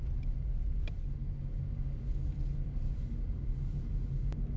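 Steady low rumble of a car's engine and tyres heard from inside the cabin while driving down a mountain road, with a faint click about a second in and another near the end.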